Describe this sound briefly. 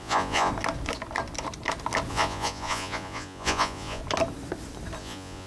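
Screwdriver-handled driver turning the cover bolts on a Volvo Penta seawater pump's impeller housing: a faint run of quick, uneven clicks and ticks.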